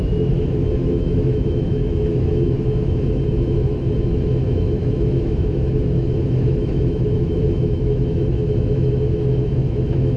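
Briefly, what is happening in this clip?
Cabin drone of an ATR 72-500's turboprop engines and propellers during a slow taxi, a steady, even rumble.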